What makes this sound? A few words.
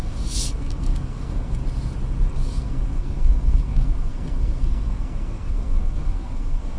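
car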